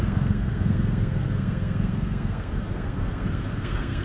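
Busy street ambience: a steady low rumble with faint voices mixed in.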